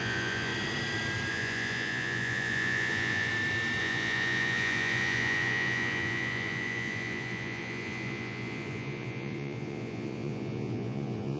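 Jet engine of an Aermacchi MB-339 trainer, a Rolls-Royce Viper turbojet, heard from inside the cockpit during takeoff and climb-out. A steady low rumble runs under a high turbine whine that rises slowly in pitch, then fades near the end.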